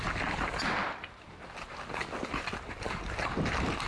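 Hurried footsteps on dirt and brick rubble, with rustling of gear and brushing through foliage, briefly quieter about a second in.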